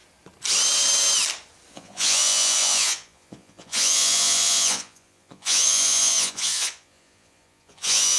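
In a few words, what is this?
power drill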